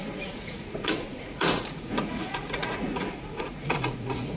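Small metallic clicks and ticks of a screwdriver backing screws out of a sheet-metal module housing and the box being handled, with one sharp click a little under one and a half seconds in.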